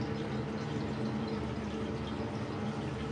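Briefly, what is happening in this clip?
Butter sizzling and crackling faintly in a pan of hot oil on a gas burner, over a steady rush with a low hum from the kitchen around it.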